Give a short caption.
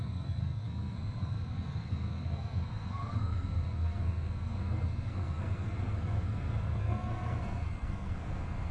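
Stadtbahn light-rail car pulling away and accelerating through a tunnel, heard from the driver's cab.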